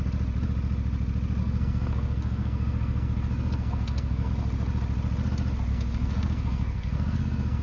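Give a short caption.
2018 Honda Africa Twin Adventure Sports DCT's parallel-twin engine running steadily as the bike rides along a rough dirt track.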